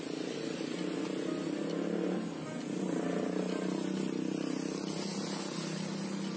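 Motorcycle engines running and passing close by in street traffic, a steady engine drone that dips briefly partway through and cuts off abruptly near the end.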